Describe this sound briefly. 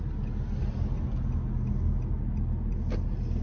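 Car interior noise while driving: a steady low engine and road rumble.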